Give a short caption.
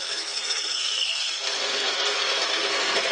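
Bandsaw running and cutting a strip of scrap hardwood to length.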